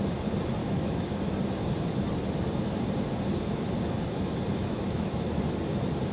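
Steady in-flight cockpit noise of an Airbus A321: an even rush of air with a low hum underneath, no distinct events.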